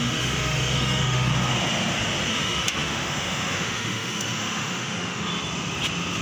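A small engine running steadily with a steady hiss. Its low hum is strong at first and drops away about one and a half seconds in.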